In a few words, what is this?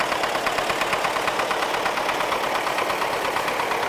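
tractor engine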